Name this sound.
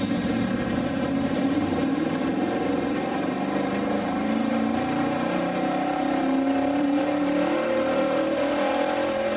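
car engine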